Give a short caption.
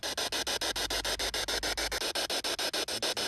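Spirit box (ghost box) sweeping through radio stations.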